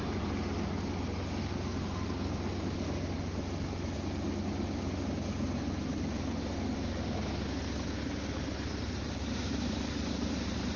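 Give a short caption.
Mahindra 575 tractor's diesel engine running steadily at about 1,500 rpm, driving a wheat thresher.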